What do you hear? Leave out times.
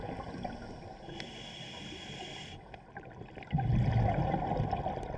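Scuba diver breathing through a regulator underwater.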